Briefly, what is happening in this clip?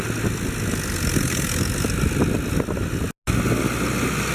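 Case IH 1056 XL tractor's six-cylinder diesel engine running steadily under load while pulling a four-furrow plough.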